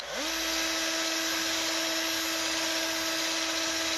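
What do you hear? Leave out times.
Cordless drill running at a steady speed with a 1 mm bit, reaming out the brass injector jets of a gas water heater's burner to widen them for LPG. The bit goes in easily because the jets were already drilled to 0.90 mm. It runs in three bursts, each spinning up briefly and stopping with a short pause between.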